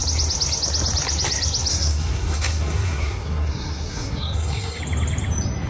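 Wild birdsong: a rapid, high trill that stops about one and a half seconds in, then a shorter, higher trill near the end, over a steady low outdoor rumble.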